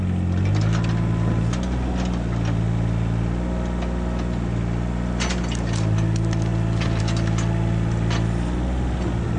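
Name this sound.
excavator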